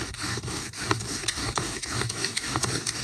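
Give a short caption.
Bow drill in use: the wooden spindle rubs in its socket on the wooden hearth board as the cord bow is drawn back and forth.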